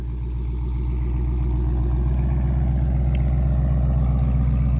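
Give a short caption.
Straight-piped 5.7-litre Hemi V8 of a Dodge Challenger R/T on a warm start.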